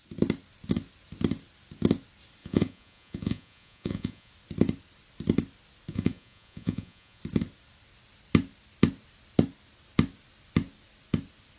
Sound effects > Human sounds and actions
Fingertips tapping on table 01
I recorded my fingers tapping on my desk.
thud, tapping, fingertip, tap, touch, table, knock, finger, wood, hit